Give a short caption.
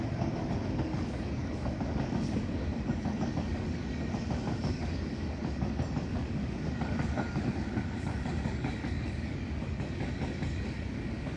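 Empty coal hopper wagons of a freight train rolling past, wheels clattering over the rails and the empty steel bodies rattling.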